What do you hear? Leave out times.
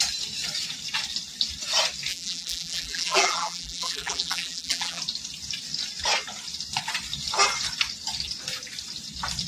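Fish pieces frying in hot oil in a kadai: a steady sizzle full of quick crackles and spits.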